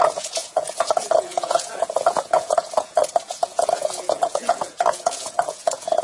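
Stone pestle pounding garlic cloves in a granite mortar: a quick, steady rhythm of stone-on-stone knocks with the crunch and scrape of the cloves being crushed.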